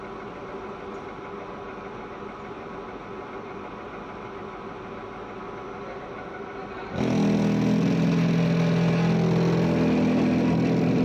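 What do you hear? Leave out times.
HTMT TRM 30-ton spline rolling machine running a rolling cycle.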